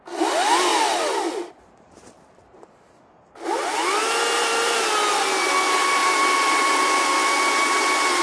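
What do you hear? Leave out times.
Greenworks Commercial Optimus OCS800 cordless electric chainsaw running a 56-inch bar and chain.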